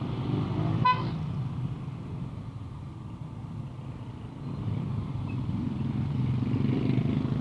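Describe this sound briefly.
Steady low engine and road rumble of a Honda ADV150 scooter riding in traffic.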